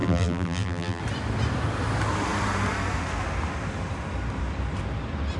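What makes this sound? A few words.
traffic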